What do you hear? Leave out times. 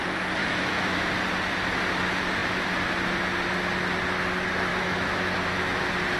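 Onboard audio from an FPV glider in flight: steady wind noise from the airflow over the airframe and camera.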